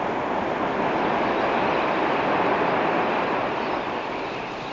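A steady rushing noise with no tone in it, swelling toward the middle and fading away near the end.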